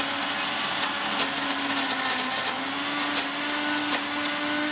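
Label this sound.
mixer grinder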